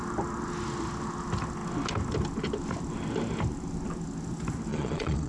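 Steady low rumble on a small fishing boat, with scattered light clicks and knocks starting about one and a half seconds in.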